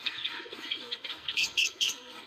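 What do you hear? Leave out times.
A flock of budgerigars chattering and chirping nonstop, with occasional wing flutters.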